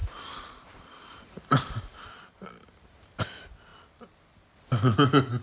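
A person's voice making short non-speech sounds: sharp bursts about one and a half and three and a half seconds in, then a louder pitched vocal sound near the end.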